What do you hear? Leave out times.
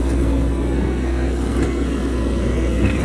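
Diesel engine of a JCB tracked excavator running steadily under working load while the boom and bucket move, heard from inside the operator's cab. A few short knocks rise above the steady low hum.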